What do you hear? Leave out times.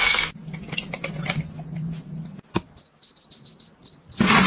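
Kitchen knife cutting a watermelon on a plastic cutting board: a long run of knocks, taps and slicing scrapes.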